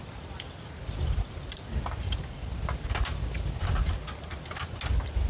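Scattered light clicks and taps of eating at a table: a fork and hands against aluminium food trays, irregularly spaced, over a faint low rumble.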